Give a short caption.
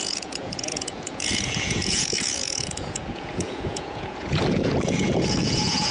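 Spinning reel working while a hooked fish is played: the drag ticks.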